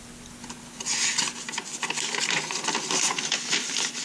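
A sheet of paper rustling and crinkling as it is handled, then pressed flat on a wooden workbench, with a few small ticks.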